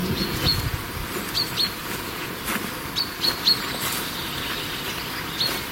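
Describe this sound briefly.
Small songbirds singing and chirping, faint.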